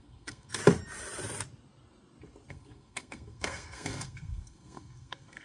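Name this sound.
cordless drill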